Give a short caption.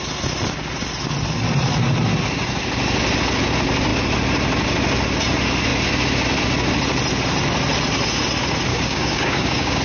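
Home-built bandsaw mill running as its blade rips a slab of hard jowar (Siamese cassia) wood.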